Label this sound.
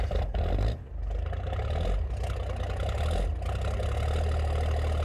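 diesel engine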